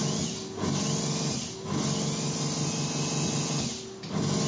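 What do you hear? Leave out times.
Dental slow-speed handpiece with a latch-type contra-angle and prophy cup running: a steady whine with a few clicks of handling.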